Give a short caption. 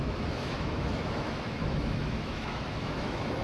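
A HELI forklift running steadily as it pushes a large steel pipe into a shipping container: a loud, even noise with a deep low end.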